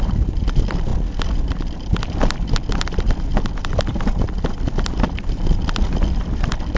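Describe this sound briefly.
Hardtail mountain bike rattling and clattering over a rough gravel trail, heard through a camera taped to the handlebars: a constant low rumble with dense, irregular knocks and clicks from the bike and bars. Wind buffets the microphone.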